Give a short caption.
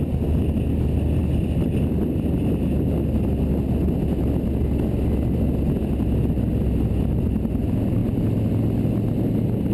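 Motorcycle riding at road speed, heard from the bike's own mounted camera: a loud, steady rush of wind and road noise over the engine drone. The engine note shifts a couple of times along the way.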